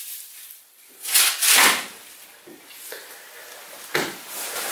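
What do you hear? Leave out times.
Rotary chimney-cleaning brush on flexible rods, spun by a cordless drill inside a steel stove pipe: a steady, even scraping hiss as the bristles scrub soot and creosote off the pipe wall.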